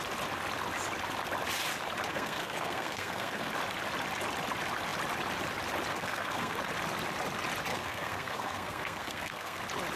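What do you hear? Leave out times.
A dense shoal of farmed tilapia churning and splashing at a pond's surface in a feeding frenzy: a steady splashing hiss, with a few sharper splashes standing out.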